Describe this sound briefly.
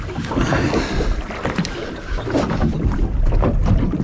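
Wind buffeting the microphone and water slapping against a small boat's hull, with scattered knocks and clicks of handling on deck.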